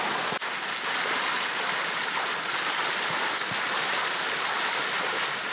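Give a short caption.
Steady outdoor rushing noise.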